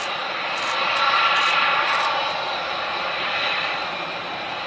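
The twin Pratt & Whitney F119 turbofans of a Lockheed Martin F-22A Raptor running at taxi power as the jet rolls slowly past. It is a steady jet rush with a thin high whine, swelling a little about a second in and easing off toward the end.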